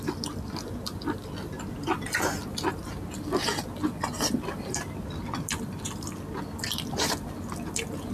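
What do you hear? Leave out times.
Close-up eating sounds of people eating by hand: chewing, biting and wet mouth smacks as many short clicks.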